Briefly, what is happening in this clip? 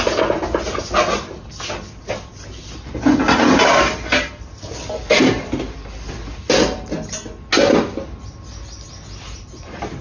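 Kitchenware being handled and moved about.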